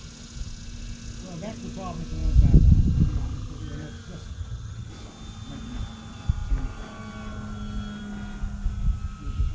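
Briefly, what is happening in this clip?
Electric motor and propeller of a small radio-controlled Pitts S-1S biplane whining as it flies.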